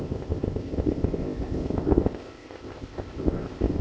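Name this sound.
wind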